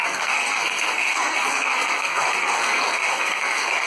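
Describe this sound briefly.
Sustained audience applause: many hands clapping at a steady level.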